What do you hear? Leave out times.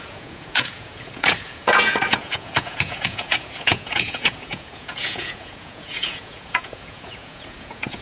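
Irregular knocks and taps of hand tools working bamboo.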